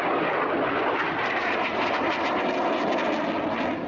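Canadair NF-5 (Northrop F-5) fighter's twin jet engines heard in flight: loud, steady jet noise.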